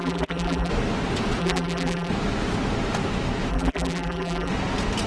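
Steady flight-deck noise of an Airbus A319 taxiing with its engines at idle: an even rumble and air hiss. It drops out for an instant twice.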